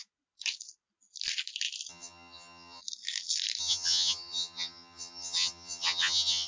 celery crunching
me bending and snapping some celery shoots at my desk. slightly edited to remove background noise
foley, crackle, snap, bone, rip, celery, tear, crack, break, crunch